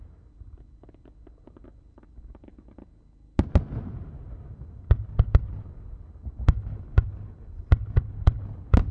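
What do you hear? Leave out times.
Aerial firework shells bursting.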